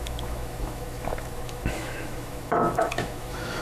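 A person sipping a drink: quiet swallowing and wet mouth sounds, with a short louder gulp or lip sound a little under three seconds in.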